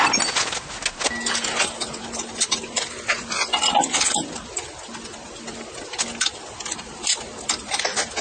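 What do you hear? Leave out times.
Small steel parts clicking and clinking in quick runs of taps as chain sprockets, bolts and a shaft are handled and fitted on a sawmill frame.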